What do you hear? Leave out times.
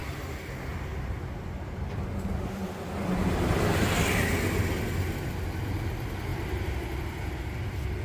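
Tourist road train running, heard from its open carriage.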